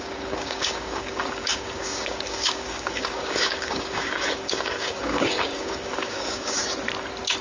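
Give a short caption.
Close-up eating sounds: wet chewing, mouth smacks and biting into cooked chicken leg pieces, with fingers scooping rice, as many small clicks over a steady low hum.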